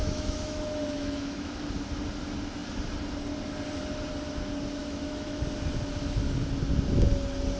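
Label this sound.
excavator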